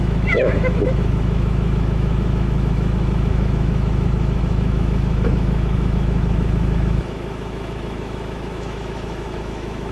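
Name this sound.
car engine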